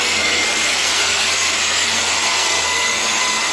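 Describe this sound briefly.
Guild 1400 W 185 mm circular saw fitted with a ripping blade, running at full speed with a steady, unchanging whir, as if spinning freely or cutting into hardwood plywood.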